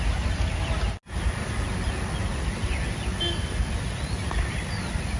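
Open-air ambience with a steady low wind rumble on the microphone and faint bird chirps, broken by one sharp tap about four and a half seconds in.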